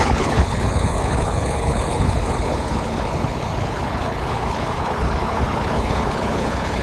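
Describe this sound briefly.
Wind rushing over the microphone and road noise from a motor scooter on the move, steady throughout.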